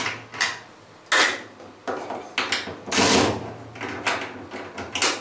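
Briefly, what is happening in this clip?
DeWalt cordless drill-driver running in short bursts as it backs screws out of a dryer's sheet-metal front panel.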